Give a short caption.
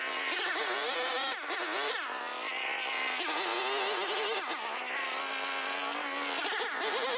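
A small engine running throughout.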